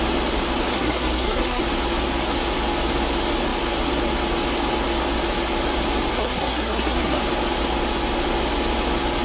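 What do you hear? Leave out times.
Steady, loud drone of engine-room machinery and ventilation, with a steady hum under it. Over it comes the fine, irregular crackle of an arc welder laying a bead on a steel pipe fitting.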